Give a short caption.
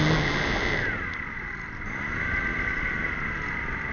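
Small electric RC foam plane's motor and propeller running steadily.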